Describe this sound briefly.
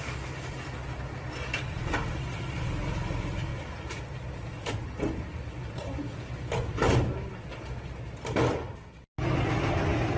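Dump truck's diesel engine running with revs rising and falling while the raised tipper bed unloads soil.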